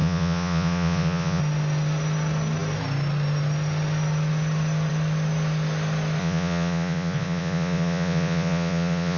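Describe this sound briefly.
Lifted Dodge Ram pickup's engine held at steady high revs while its big mud tires spin in a deep mud hole, the truck barely moving. The revs dip briefly and climb back a few times.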